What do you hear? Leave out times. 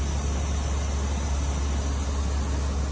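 Cessna 152's four-cylinder Lycoming engine and propeller heard inside the cockpit in flight: a loud, steady drone with a strong low hum.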